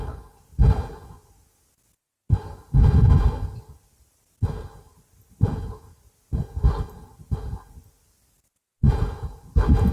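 A man's breaths and sighs, soft and intermittent, about eight short ones with quiet gaps between.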